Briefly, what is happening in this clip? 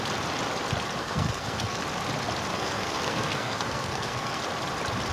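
Heavy rain pouring steadily: a dense, even hiss with scattered drop hits.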